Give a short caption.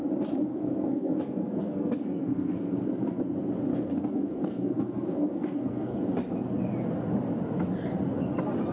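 Narrow-gauge field railway train running.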